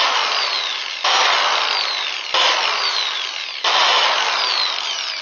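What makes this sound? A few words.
electric drill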